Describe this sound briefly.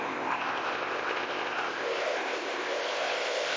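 Two Outlaw 10.5 drag race cars' V8 engines running and revving at the starting line.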